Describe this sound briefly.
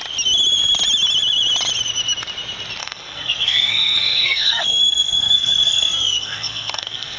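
Laysan albatrosses calling during a courtship dance: repeated high squealing whistles and rattling whinny-like calls, with short bill clacks in between.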